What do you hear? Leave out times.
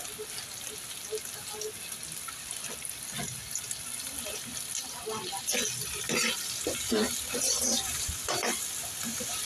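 Metal ladle stirring meat and vegetables in a steel wok over a steady frying sizzle.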